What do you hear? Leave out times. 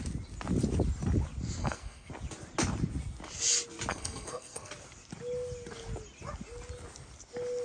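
Footsteps on a concrete walkway and handling of the phone while walking.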